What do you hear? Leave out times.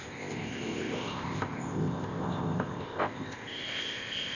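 Motor traffic passing close by on the road.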